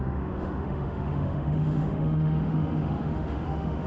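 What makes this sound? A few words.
traffic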